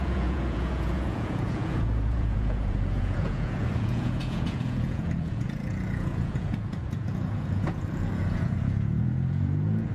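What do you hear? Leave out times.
Busy street-market ambience: a steady low engine and traffic drone with a background wash of noise.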